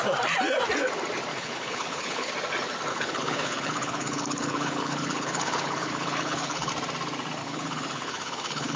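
A motorcycle engine running steadily, a low hum heard for several seconds through the middle. A man's voice is heard briefly at the start.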